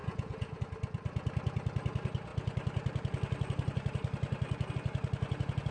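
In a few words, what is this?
generator engine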